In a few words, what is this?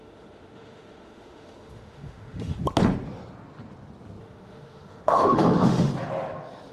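bowling pins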